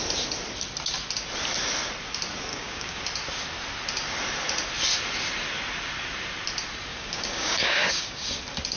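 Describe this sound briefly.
Computer mouse clicking.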